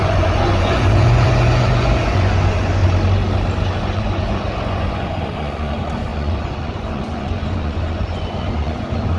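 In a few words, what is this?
bus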